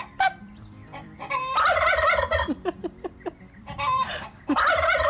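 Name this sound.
turkey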